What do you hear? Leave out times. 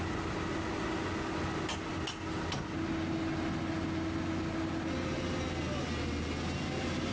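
Doosan DX225LCA crawler excavator's diesel engine running steadily with a constant hum as its steel tracks crawl onto a truck deck.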